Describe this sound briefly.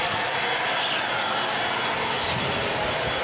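Airbus A320neo jet engines at low taxi power, a steady rushing noise with a thin high whine, as the airliner rolls slowly along the runway.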